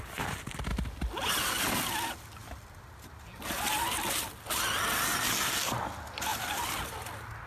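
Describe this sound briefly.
Footsteps crunching through snow in uneven bursts.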